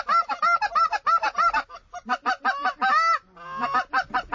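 Canada goose honking and clucking: many quick calls in a row, with a short break about one and a half seconds in and a lower, wavering call near the end.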